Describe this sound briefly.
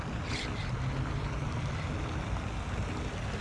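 Steady wind and water noise, buffeting the microphone.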